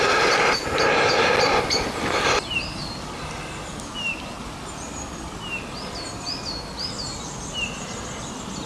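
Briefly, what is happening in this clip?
Small birds calling.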